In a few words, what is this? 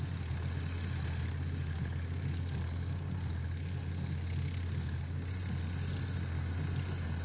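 tractor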